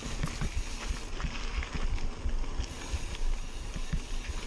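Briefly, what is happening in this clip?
Mountain bike descending rough dirt singletrack at speed: a steady wind rumble on the action camera's microphone with a constant clatter of the bike rattling over bumps and stones.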